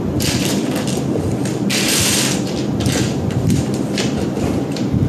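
Plastic LEGO pieces rattling and clicking as a hand rummages through them. There is a longer rattle a little after one and a half seconds in, then a few sharp clicks.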